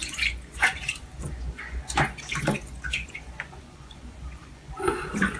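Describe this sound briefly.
Water splashing and dripping in a plastic baby bath as a newborn is washed by hand, in several separate short splashes.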